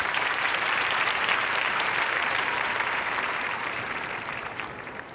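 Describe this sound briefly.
Audience applauding.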